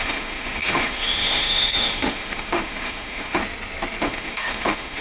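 Chopped tomatoes and onions sizzling in a nonstick kadai while a spatula stirs them, knocking and scraping against the pan several times. A thin high tone sounds briefly about a second in.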